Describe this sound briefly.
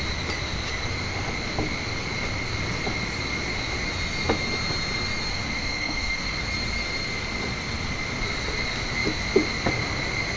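A large knife pressing down through a slab of set peanut-jaggery candy, with scattered soft knocks of the blade on the wooden board beneath. Over it runs a steady, high-pitched drone of insects.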